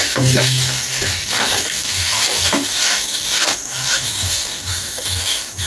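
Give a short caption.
A utensil stirring and scraping in a mixing bowl, with irregular taps and clinks over a steady hiss.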